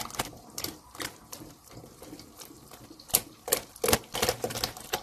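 Silicone whisk beating flour-and-water batter into a steel pot, its head tapping and clicking against the pot at an uneven pace of two or three a second, with a few louder knocks about three to four seconds in. The batter is being whisked into boiling water without pause so that it does not lump.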